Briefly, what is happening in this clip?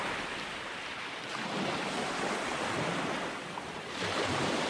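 Ocean surf.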